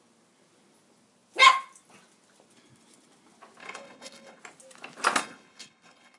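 Border terrier barking: one sharp bark about one and a half seconds in, and another about five seconds in, with clattering and rustling between.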